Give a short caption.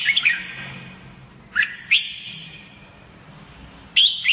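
Red-whiskered bulbul singing.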